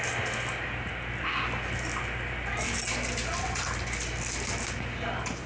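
Dog mouthing and chewing a plush toy, with faint light clinks like the metal tags on its collar jingling. The sounds are soft and scattered.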